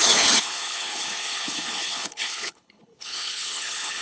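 Electric drill boring into a wooden log with a 1-inch self-feed bit to cut mortise holes. It runs steadily, stops briefly around the middle, then starts drilling again.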